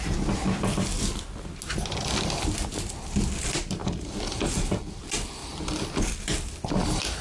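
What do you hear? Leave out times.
Socket ratchet clicking in quick, irregular runs as it is worked on the pinion nut of a power steering rack and pinion. The nut is tight, so the pinion turns the rack inside instead of the nut backing off.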